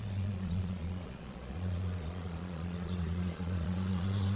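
Steady low hum of an idling engine.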